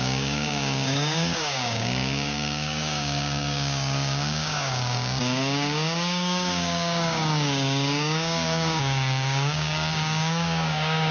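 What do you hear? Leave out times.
Two-stroke Stihl chainsaw cutting through a thick wooden 8x12 beam.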